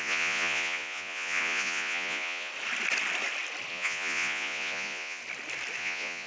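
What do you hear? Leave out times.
Small wind-driven waves on a lake lapping and splashing against a pebbly, rocky shore: a continuous wash of water that swells and eases, with a few brief louder splashes.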